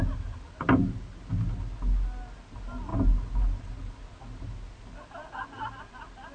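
A few knocks and clunks from a rowing shell sitting at the bank, the strongest about half a second in, over a low rumble. Faint voices in the background near the end.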